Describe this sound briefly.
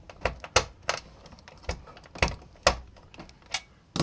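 Irregular sharp metallic clicks and taps of screws and a screwdriver against an LCD monitor's sheet-metal chassis as it is screwed back together.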